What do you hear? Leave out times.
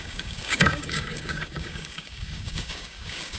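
Branches and twigs crackling and snapping as they are handled.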